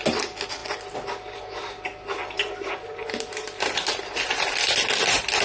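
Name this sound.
crisp packet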